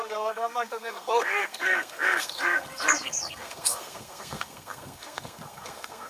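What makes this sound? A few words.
speech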